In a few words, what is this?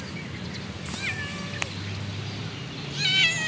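cat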